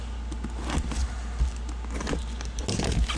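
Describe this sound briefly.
Cardboard trading-card boxes and cards being handled and set down on a table: scattered knocks and taps.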